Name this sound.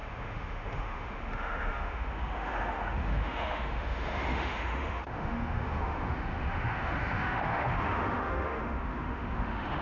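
vehicle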